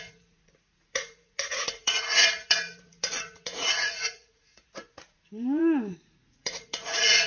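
Spoon scraping and tapping inside a plastic food container in a series of short bursts as dried fish is scooped out. A brief rising-then-falling vocal sound comes about six seconds in.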